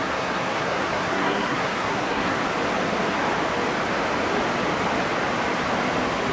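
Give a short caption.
Steady, even rushing noise of an underground metro platform, unchanging throughout, with no train movement or announcements standing out.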